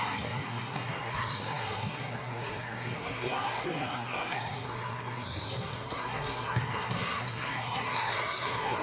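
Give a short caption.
Busy indoor volleyball hall: many overlapping voices of players and spectators calling out, with scattered ball hits and bounces from the courts, over a steady low hum of the hall.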